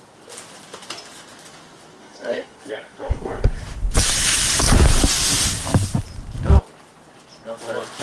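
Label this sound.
water jet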